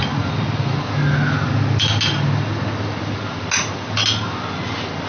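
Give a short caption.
A spoon and small bowl clinking against the kadai as green food colouring is tipped into the halwa.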